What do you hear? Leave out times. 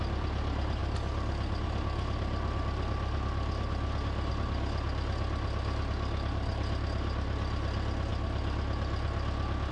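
A tractor's diesel engine runs steadily at an even pitch as the tractor drives along, a loud low drone.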